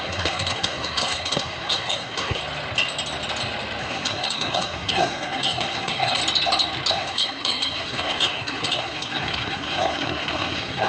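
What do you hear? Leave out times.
Cylinder mower reel spun by a sharpening machine's motor: a steady mechanical run with dense, rapid ticking as the blades turn.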